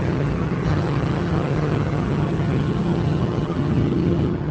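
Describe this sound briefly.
City street traffic.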